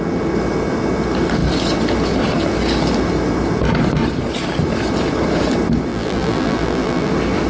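Wire whisk beating thick spaetzle batter in a bowl: a steady stirring noise broken by a few sharp knocks of the whisk against the bowl.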